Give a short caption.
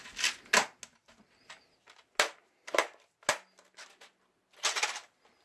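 Irregular sharp plastic clicks and knocks of a Compaq computer keyboard's casing and keys being handled and fitted back together.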